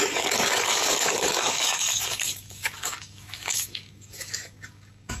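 Crumpled newspaper packing crinkling and rustling as it is handled, dense for the first two and a half seconds, then a few scattered crinkles.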